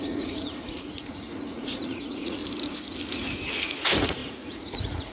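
Passion fruit vine leaves and stems rustling and crackling as a fruit is pulled off by hand, with a louder rustle about three and a half seconds in.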